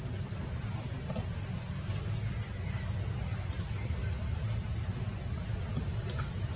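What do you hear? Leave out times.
Outdoor ambience: a steady low rumble.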